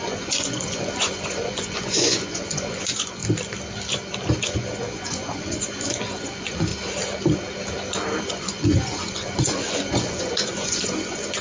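Fingers mixing rice with chicken curry on a steel plate, giving irregular wet squelches and clicks. The loudest snaps come about two and eight and a half seconds in.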